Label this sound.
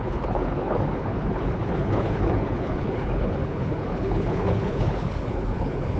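train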